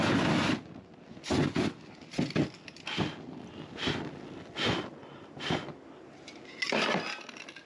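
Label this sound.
scraping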